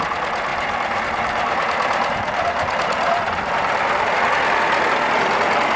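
Tractor engine running steadily with a fast, even knock, slowly growing louder.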